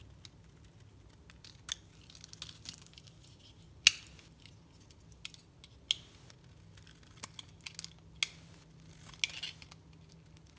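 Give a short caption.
Utility-knife blade carving a bar of dry soap, with chunks and flakes cracking off in irregular crisp cracks and scrapes.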